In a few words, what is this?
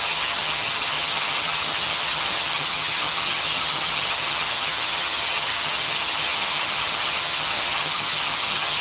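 rain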